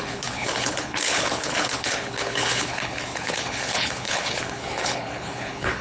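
Parchment paper crinkling and crackling in irregular clicks as hands fold and pinch the edges of a pizza-dough crust together in a foil pan.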